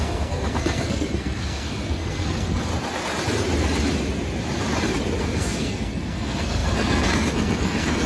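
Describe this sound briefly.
Freight train cars rolling past at close range.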